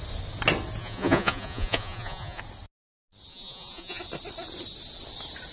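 Steady high buzz of insects, such as crickets, with a few sharp clicks and snaps in the first half. The sound cuts out completely for about half a second a little past the middle.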